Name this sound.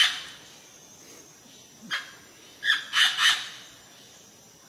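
parrot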